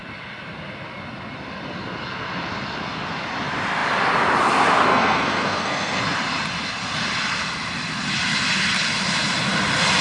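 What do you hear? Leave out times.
Airbus A320-family jet's twin turbofan engines passing close on the runway.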